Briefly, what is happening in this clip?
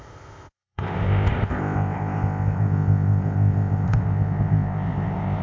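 Twin turbofan engines of a Breeze Airways Embraer E-Jet running at high power as it rolls along the runway: a loud, steady jet rumble and roar.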